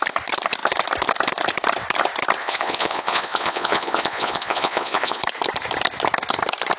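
A small group of people applauding, steady dense hand-clapping.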